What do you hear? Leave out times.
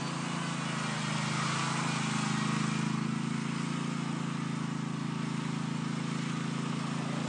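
Hustler Super Z zero-turn mower's engine running steadily at full speed on a timed run. It grows louder as the mower approaches.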